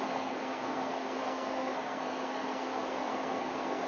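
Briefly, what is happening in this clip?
CNC machine tool's spindle head running: a steady mechanical hum with several whining tones.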